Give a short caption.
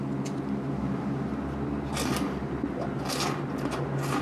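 Kabaya Sakupan choco monaka, a crisp wafer shell filled with aerated chocolate, being snapped and crumbled apart by hand: a run of small crackles and snaps.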